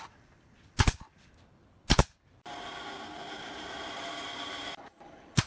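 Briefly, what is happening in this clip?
Pneumatic nail gun firing nails into pallet wood.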